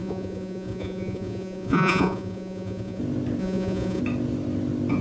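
A person coughs once, briefly, about two seconds in, over a steady low hum.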